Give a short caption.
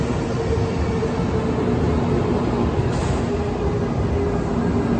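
JR West N700 series 7000 Shinkansen pulling into the platform and slowing to a stop: a steady heavy rumble of the passing train, with a whine that falls slowly in pitch as it decelerates.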